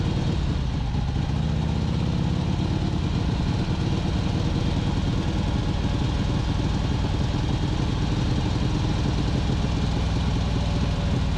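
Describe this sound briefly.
1971 Harley-Davidson XLH Sportster's 883 cc Ironhead V-twin running under way, fitted with a modern CV carburetor.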